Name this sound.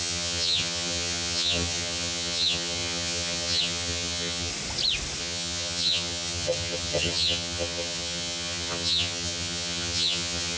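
bird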